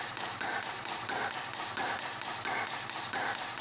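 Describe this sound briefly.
Small model compressed-air hit-and-miss engine running: an even, rapid mechanical clicking and tapping of its valve gear and governor latch.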